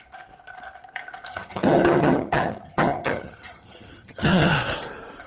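A flexible stainless-steel shower hose and the hand shower head's parts clinking and rattling as they are handled and laid on a wooden table, with scattered sharp clicks. The loudest rattles come about one and a half seconds in and again near the end.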